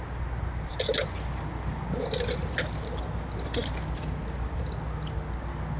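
Squirrels foraging and scrambling in dry seed shells and onto a hanging metal tube feeder: scattered sharp clicks and scratchy rustles, loudest as a close pair about half a second in, over a low steady hum.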